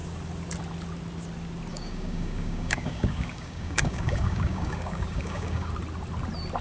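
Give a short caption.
Boat motor running with a steady low hum.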